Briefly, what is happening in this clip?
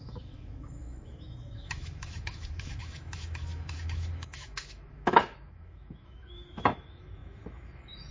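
A duck quacking in a quick run of calls, with faint chirping of small birds.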